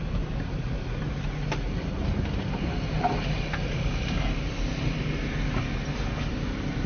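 Car driving along, a steady rumble of engine and road noise heard from inside the cabin.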